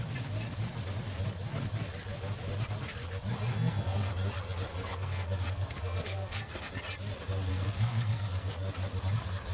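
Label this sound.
rake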